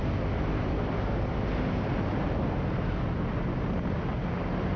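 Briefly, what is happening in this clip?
Polaris Sportsman 570 ATV's single-cylinder engine running steadily while under way.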